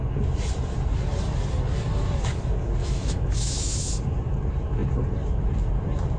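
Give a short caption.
Fiat 500X steering column clunking again and again as the steering wheel is turned back and forth, with irregular knocks over a steady low hum. The owner suspects a worn steering intermediate shaft.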